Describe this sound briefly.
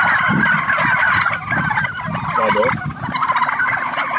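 A large flock of domestic turkeys gobbling together, many overlapping calls forming a continuous chorus.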